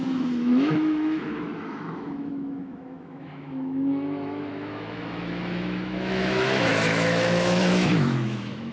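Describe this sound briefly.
Race cars passing at speed one after another. Each engine note rises as the car approaches and drops in pitch as it goes by.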